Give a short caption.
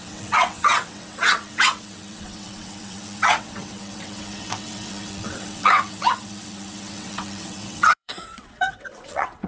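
French bulldog puppy barking sharply at a running vacuum cleaner, about a dozen short barks at irregular intervals over the vacuum motor's steady hum.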